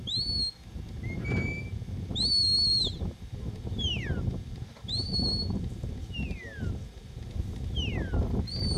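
Sheepdog handler's whistle commands to a working border collie: a run of about eight short, shrill whistle notes, some rising and falling, some sliding downward, with the longest and loudest about two seconds in.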